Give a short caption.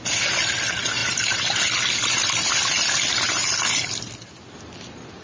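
Water poured out of a stainless steel bowl, splashing onto dry earth and fallen leaves.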